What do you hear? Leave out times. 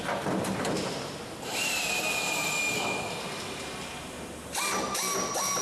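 Pneumatic air drill running in several short bursts of a steady whine over an air hiss, drilling out rivets to free an aircraft skin panel.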